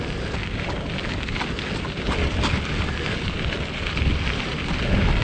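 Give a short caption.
Wind buffeting the microphone.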